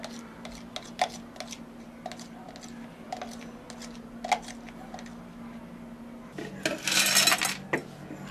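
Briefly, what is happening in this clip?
Drink preparation behind a cafe counter: a run of small clicks and clinks of cups, lids and utensils, with liquid being poured.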